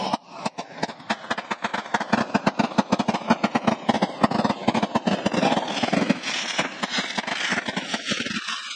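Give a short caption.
Firecrackers going off in a rapid crackling string of pops over a hiss.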